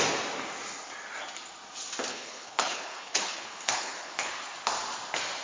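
A loud thump at the very start, then footsteps climbing a staircase, about two steps a second.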